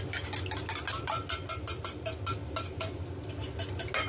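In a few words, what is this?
whisk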